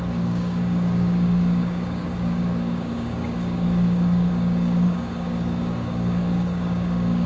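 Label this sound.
machine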